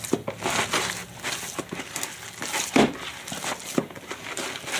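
Hands kneading raw ground chicken with egg and grated Parmesan in a bowl: irregular wet squishing and crackling, with one sharp knock about three seconds in.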